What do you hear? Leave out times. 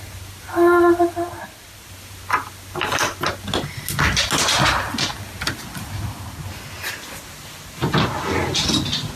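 Scattered knocks, scrapes and rustles of a cardboard delivery box being handled and moved, along with bumps from the phone that is filming it.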